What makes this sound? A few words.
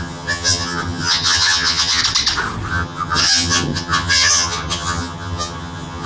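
squeaky toy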